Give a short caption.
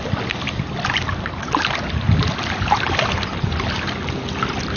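Wind on the microphone and small waves lapping against the rocky shore, with a steady low hum underneath and scattered small splashes and clicks.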